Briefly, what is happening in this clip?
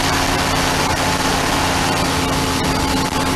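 Powered parachute's engine and propeller running steadily at cruise, an even drone heard from the pilot's seat.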